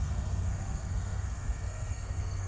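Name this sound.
insect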